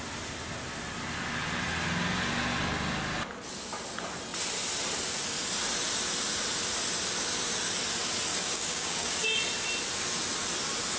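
Hand-pump pressure sprayer misting diluted liquid fertilizer onto plants: a steady hiss that dips briefly about three seconds in, then resumes brighter and higher-pitched.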